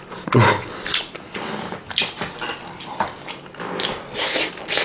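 Close-miked eating sounds: a brief voiced hum falling in pitch about half a second in, then scattered wet mouth clicks and chewing as a glazed sausage is bitten and eaten.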